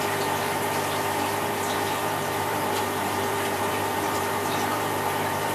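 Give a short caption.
Aquarium pump running steadily: a constant hum with a few steady tones over the hiss of moving water.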